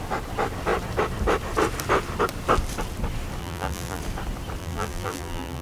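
Bernese Mountain Dog panting quickly, about three to four pants a second, thinning out to a few scattered pants in the second half.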